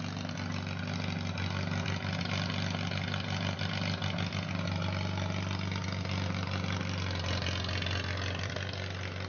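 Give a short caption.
The rebuilt 1798cc four-cylinder engine of a 1965 MGB race car with twin SU carburettors.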